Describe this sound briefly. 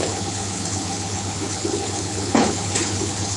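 Chopped garlic sizzling in hot vegetable oil, frying toward slightly golden brown as the base of a tarka. Small crackles run through it.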